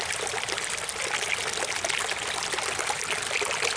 Alp Grüm, Poschiavo, Schweiz - Bergbachgeplauder Aqua da Palü
Wassergurgeln -gemurmel -plätschern. Wasser im Bergbach - eifach verspielte Natur